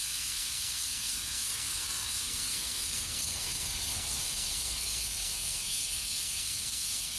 Dēnghuī Boulevard, Danshui District, New Taipei City - Cicadas
New Taipei City, Taiwan, 11 July, 05:03